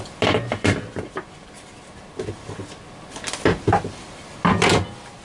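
Irregular clicks and knocks from a white plastic battery holder and its wiring being handled beside a transistor radio, the sharpest knock nearly three and a half seconds in and a quick pair about four and a half seconds in.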